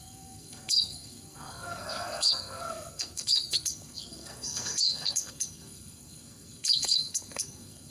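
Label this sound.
sunbird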